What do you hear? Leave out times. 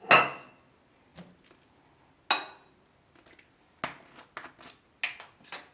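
Kitchenware knocking and clinking: a plate being set down and a metal wire whisk tapping against a glass mixing bowl. A few separate knocks.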